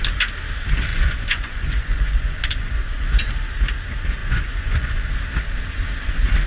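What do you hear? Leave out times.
Steady rumble and rushing of a ship under way at sea, with wind buffeting the microphone.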